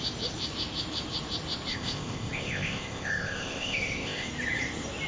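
Rainforest ambience. An insect chirps in a fast, even pulse of about six a second over a steady high insect hiss, and the chirping stops about two seconds in. Wavering, whistled bird calls take over in the second half.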